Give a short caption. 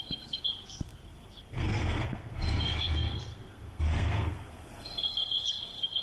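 Wild songbirds chirping and trilling over a chicken yard.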